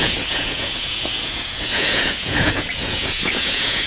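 The factory nitrogen holding charge of a new R134a refrigerant recovery cylinder hisses out steadily through a partly opened valve as the cylinder is vented down toward a few psi. There are a few faint ticks in the second half.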